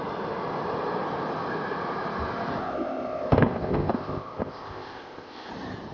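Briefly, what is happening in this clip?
A long freight train of covered wagons and tank-container flats rolling through the station with steady wheel-on-rail noise.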